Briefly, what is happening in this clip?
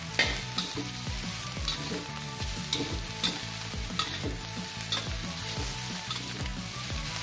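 Fried rice sizzling in a steel wok as a metal spatula stir-fries it.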